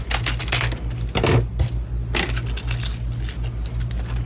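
Scissors cutting open a stiff plastic lure pack: sharp snips and crackling, crinkling plastic, loudest about one and a half seconds in and quieter after about three seconds, over a low pulsing hum.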